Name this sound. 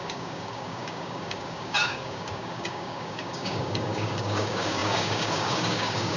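boiling pot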